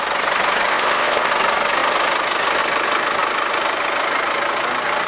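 An engine running steadily, loud and close.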